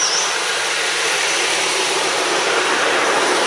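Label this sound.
ambience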